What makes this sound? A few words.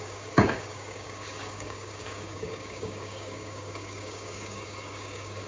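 cooking pots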